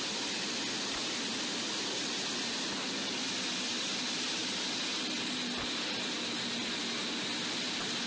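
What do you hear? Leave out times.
Cockpit noise of a Cessna A-37B Dragonfly's twin J85 turbojets in flight: a loud, steady rush of engine and air with a high whine over a low hum.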